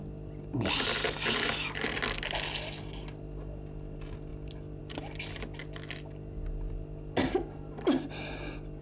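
Hard plastic clicks and clacks as Lego minifigures and bricks are picked up and set down on a Lego baseplate, with a noisy rustling stretch about half a second in and a cluster of sharper clicks near the end, over a steady low hum.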